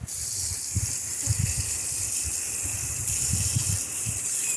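Water running steadily from an outdoor tap over a bunch of drumsticks (moringa pods) as they are rinsed by hand, with soft low knocks as they are handled. The water starts about a quarter second in and cuts off sharply just before the end.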